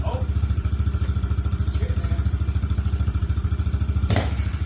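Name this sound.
motorcycle engine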